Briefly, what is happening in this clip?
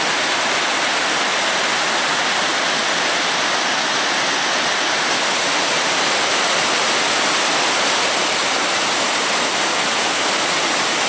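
River rapids: white water rushing steadily over a shallow, rocky riverbed.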